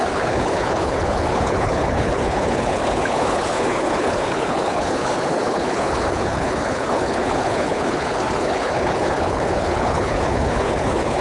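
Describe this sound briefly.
Steady rush of river water flowing over rocks and small rapids.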